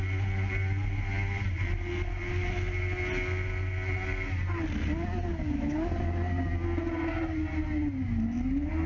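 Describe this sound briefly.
Kawasaki ZX6R's inline-four engine running at steady high revs under way, the note dipping briefly and climbing back a few times, over a steady low rush of wind on the microphone.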